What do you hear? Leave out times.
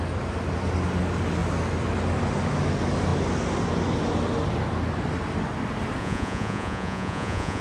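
Outdoor city ambience.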